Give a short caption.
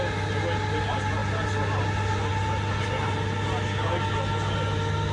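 Inside the saloon of a British Rail Class 317 electric multiple unit under way: whine from the traction motors and gears in several tones rising slowly as the train gathers speed, over a steady low hum and the rumble of running on the track.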